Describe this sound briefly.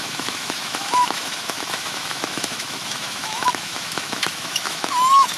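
Heavy rain falling and dripping, with a frightened baby macaque giving four short cries that rise and fall in pitch.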